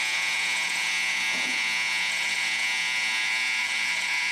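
Battery-powered motor and gear train of a 1960s Estrela RoboCom toy robot running, driving its walking action and the moving pictures on its TV screen: a steady high whine.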